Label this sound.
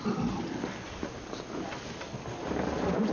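handling noise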